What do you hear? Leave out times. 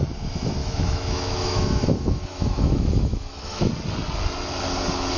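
Walkera V450 electric RC helicopter flying 3D aerobatics: the motor and rotor whine shifts up and down in pitch as the blades load and unload, with blade swish. Gusty wind buffets the microphone.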